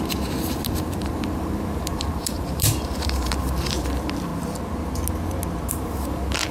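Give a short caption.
Small plastic LEGO pieces clicking as they are handled, pressed together and set down on a tabletop: scattered sharp clicks.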